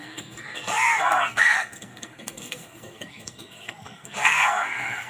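House crows cawing at a feeding flock: two harsh caws in quick succession about half a second in, then a longer caw a few seconds later.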